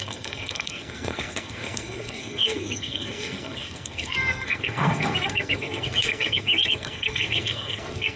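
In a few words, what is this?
duckling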